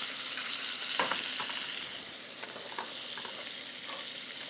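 Sea scallops sizzling steadily as they sear in hot olive oil in a nonstick pan. Over it, a wooden spoon stirs thick risotto in a stainless steel pot, giving a few soft knocks and scrapes.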